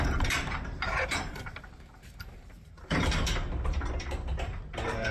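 Metal livestock pen gate rattling and its hook latch clanking, in two bouts of clatter: one right at the start and another about three seconds in.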